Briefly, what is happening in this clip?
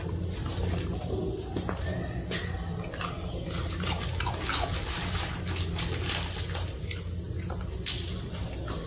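Dogs making faint, short whining sounds, with a few sharp clicks and a steady high tone and low hum underneath.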